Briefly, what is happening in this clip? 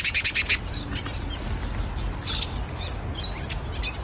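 Mixed aviary finches and waxbills chirping and calling, many short, high chirps overlapping throughout.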